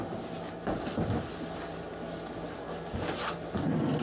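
A few short knocks and clicks of galley cupboard doors and drawers being handled, over a faint steady hum.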